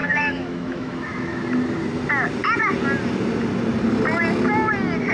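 Children's voices speaking in short high-pitched phrases, as in a quarrel, over a steady low engine hum that grows a little louder in the middle.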